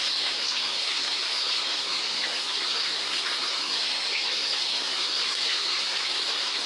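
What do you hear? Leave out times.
Potato strips deep-frying in hot oil: a steady sizzling hiss with scattered sharp crackles and pops.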